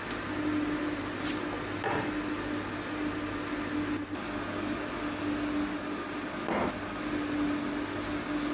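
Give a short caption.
Steel knife blade drawn across a wet whetstone, a gritty scraping rasp in repeated strokes.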